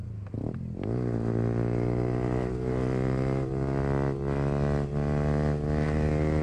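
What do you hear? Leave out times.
Yamaha R15M's single-cylinder engine through an aftermarket full exhaust, accelerating through the gears. The pitch climbs and drops at each shift, holds steady at cruising speed.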